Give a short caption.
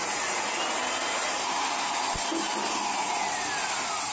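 Portable band saw running and cutting through a perforated steel muffler baffle tube clamped in a vise.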